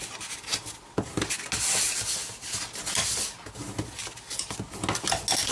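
Bone folder rubbed along the score lines of cardstock to burnish them: dry scraping strokes with a few sharp clicks.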